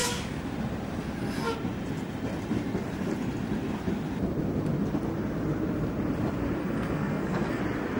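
Škoda 14Tr trolleybuses on the move, giving a steady running rumble of tyres and electric drive. A short loud hiss comes right at the start.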